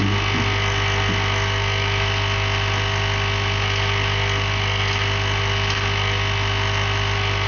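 Aoyue INT852A+ hot air rework station running: its air pump gives a steady low buzz under an even hiss of air.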